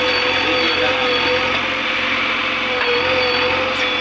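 Diesel engines of a JCB 3DX backhoe loader and a farm tractor running steadily, with a constant whine over the engine noise as the backhoe dumps a bucket of soil into the tractor trolley and swings back.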